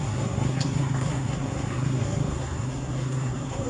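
Steady low hum of an engine running, with a fine rapid flutter, and a thin steady high whine above it.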